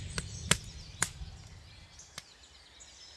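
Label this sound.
campfire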